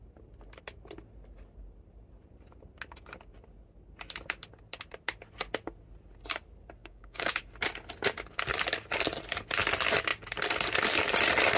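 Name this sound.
plastic wrapper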